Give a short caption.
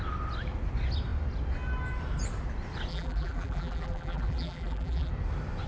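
Small dogs (pugs and a Boston terrier) playing.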